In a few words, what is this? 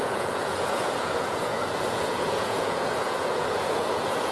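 freight train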